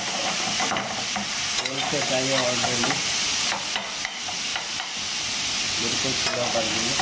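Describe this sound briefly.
Chicken pieces and tomatoes sizzling steadily in hot oil in a steel pan while a metal spoon stirs and scrapes them.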